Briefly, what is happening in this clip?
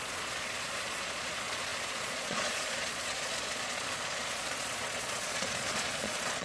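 Minced pork sizzling as it fries in a steel wok, with a wooden spatula scraping and knocking against the metal in scattered clusters of clicks.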